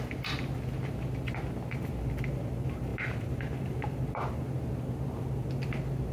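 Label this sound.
cat eating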